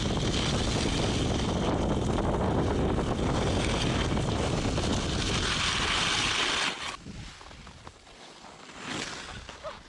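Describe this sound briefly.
Wind buffeting a selfie-stick action camera's microphone during a fast run on Sled Dogs snow skates, mixed with the skates scraping and carving over hard-packed snow.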